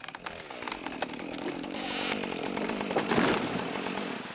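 A tree being felled with a chainsaw: a quick run of sharp wood cracks in the first second or so, then a louder rushing noise that swells about three and a half seconds in and fades away.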